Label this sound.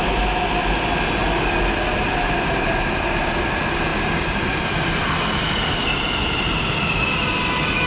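metro train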